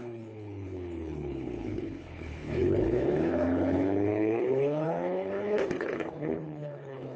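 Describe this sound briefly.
Volkswagen Golf 8 R's turbocharged 2.0-litre four-cylinder revved again and again through its quad exhaust. Each rev rises and falls away with a rattle of crackles and pops on the overrun, the sign of a crackle-map tune.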